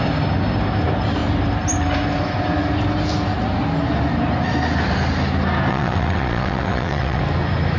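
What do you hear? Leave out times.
Urban outdoor background.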